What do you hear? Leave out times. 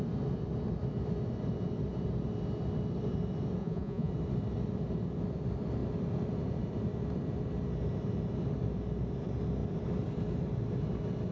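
Embraer 170's General Electric CF34 turbofans at takeoff thrust, heard inside the cabin during the takeoff roll.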